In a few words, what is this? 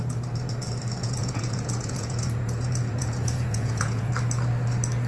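robotic fish toy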